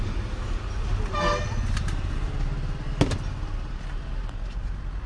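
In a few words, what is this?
traffic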